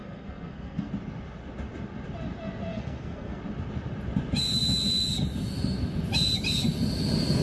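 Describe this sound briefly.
ЭД2Т electric multiple unit approaching and passing close by: the rumble of its wheels on the rails grows, with two short high-pitched whistle blasts as it nears.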